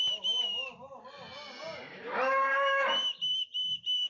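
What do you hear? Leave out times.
Loud repeated animal calls.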